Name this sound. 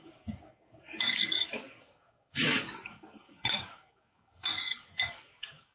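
plate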